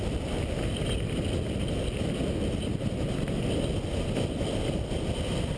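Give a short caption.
Steady, loud low rumble of a mountain bike's tyres rolling over a gravel track, mixed with wind buffeting the GoPro HD's microphone.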